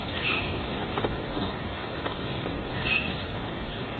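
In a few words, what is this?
duckling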